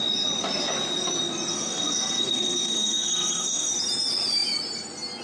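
A train passing, its wheels squealing on the rails in high, steady thin tones over the rumble of the cars; the sound cuts off suddenly near the end.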